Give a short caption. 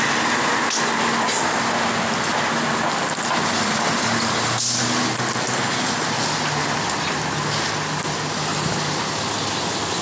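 Road traffic on a city street.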